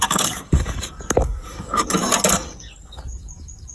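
Handling noise while a ring spanner is fetched: two bursts of rustling with a few dull thumps and clicks between them.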